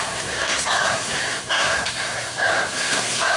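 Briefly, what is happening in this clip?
A person panting close to the microphone, out of breath after running.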